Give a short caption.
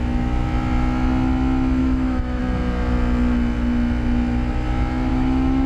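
A 2009 Kawasaki Ninja's engine heard from on the moving bike, running steadily at cruising speed with a rush of road and wind noise. Its pitch creeps up slightly.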